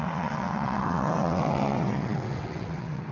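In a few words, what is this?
vehicle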